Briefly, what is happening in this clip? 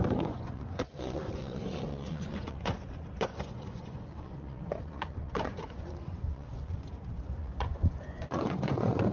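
Skateboard wheels rolling over rough concrete, with a few louder stretches of rumble and several sharp clacks of the board hitting the ground.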